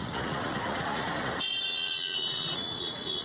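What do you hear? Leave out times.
Street traffic with vehicles passing and horns sounding.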